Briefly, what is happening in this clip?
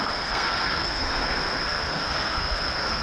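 Steady river ambience: flowing water with a continuous high insect trill.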